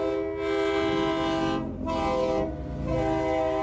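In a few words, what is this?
truck horn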